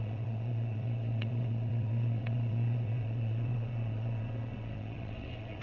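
Steady low hum from running equipment, with a few faint clicks in the middle and a single louder knock near the end.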